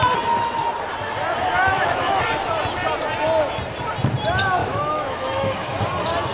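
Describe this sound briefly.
Live basketball game sound in a large arena: a basketball bouncing on the hardwood court amid indistinct calls and chatter from players and spectators.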